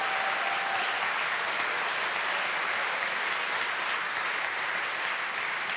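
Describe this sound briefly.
Studio audience applauding.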